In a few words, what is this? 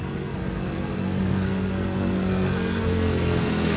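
car engine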